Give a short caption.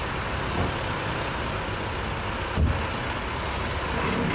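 Roadside traffic noise.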